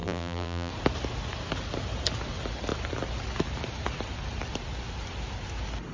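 Steady rain falling, with scattered drops landing close by as sharp ticks.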